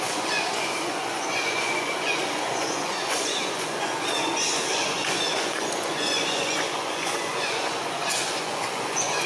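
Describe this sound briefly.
Outdoor ambience with scattered high bird chirps and faint clicks.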